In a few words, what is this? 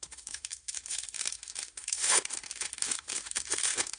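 card pack wrapper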